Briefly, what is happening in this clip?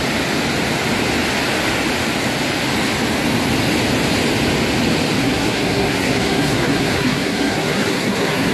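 Ocean surf breaking and washing up a sandy beach: a steady rush of noise that swells a little now and then.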